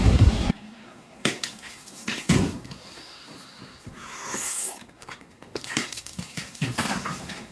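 Rain noise in a car that cuts off under half a second in. Then two dogs go after a ball across a laminate floor: scattered light knocks and clicks of paws and ball, with a brief high rising squeak about four and a half seconds in.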